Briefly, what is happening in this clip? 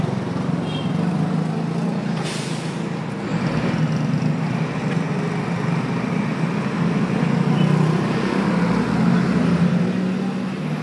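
Motor vehicle engine running steadily with road noise as it drives along a street.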